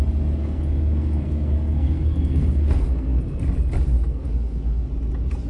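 A car driving, heard from inside the cabin with a side window open: a loud, steady low rumble of road and wind noise.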